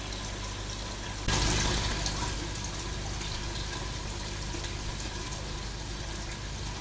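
Steady hiss from a trail camera's microphone. About a second in, a sudden loud rush of noise starts and fades away over about a second.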